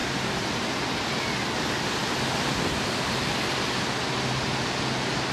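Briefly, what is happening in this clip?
A steady, even rushing noise with no distinct events, such as wind or water noise on an outdoor recording.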